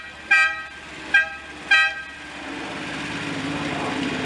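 A horn honking: three short toots in the first two seconds or so, each a clear pitched beep.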